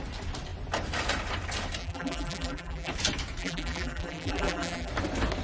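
Rustling and handling noise from a camera being moved about on bedding, with scattered soft clicks over a low steady rumble.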